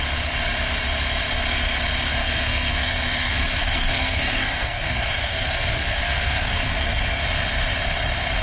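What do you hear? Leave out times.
Yamaha dirt bike engine running steadily under way as it is ridden, heard from the rider's onboard camera, with a low rumble of wind on the microphone.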